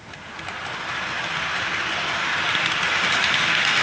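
KATO N-gauge 205 series model electric train pulling away from a station on the layout, its running noise on the track swelling quickly as it makes a very abrupt, fast start. Rapid clicking sets in from about three seconds in.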